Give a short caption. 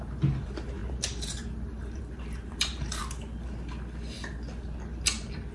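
Close-up eating sounds.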